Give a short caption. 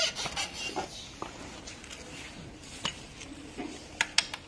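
Hands working the plastic and metal folding joint and stem of an electric scooter: irregular clicks, knocks and rubbing of parts.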